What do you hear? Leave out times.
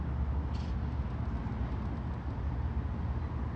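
Diesel-electric freight locomotives idling: a steady, deep engine rumble with no change in pace.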